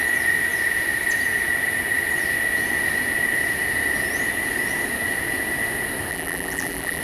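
Tropical forest insect chorus: one steady, unbroken high buzz, with a few faint short chirps scattered through it.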